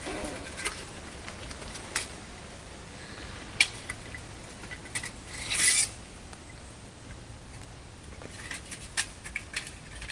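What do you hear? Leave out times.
Camping gear being unpacked by hand: irregular clinks and knocks of a metal cooking pot set and a steel flask being handled and set down, amid rustling of a bag, with a few louder scrapes.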